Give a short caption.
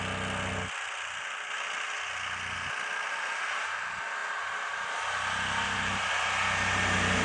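Argo amphibious all-terrain vehicle on rubber tracks, its engine running under load as it ploughs through deep snow.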